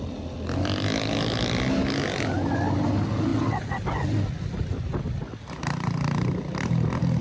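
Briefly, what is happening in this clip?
200 cc off-road motorcycle engines running on a dirt track, the engine of the bike carrying the camera loudest. The engine pitch rises and falls repeatedly as the rider opens and closes the throttle.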